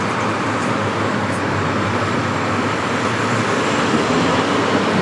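Steady, even background noise of vehicle traffic, with no distinct events standing out.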